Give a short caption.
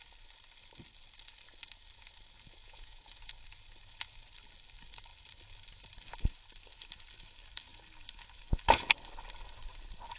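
Steady underwater crackling and hiss, the ambient crackle of snapping shrimp on a tropical reef, broken by a few louder sharp clicks.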